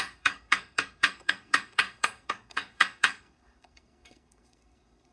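Small shoemaker's hammer tapping a women's shoe heel held on an iron shoe last, about four even strikes a second. The strikes stop about three seconds in, and a couple of faint clicks follow as the shoe is handled.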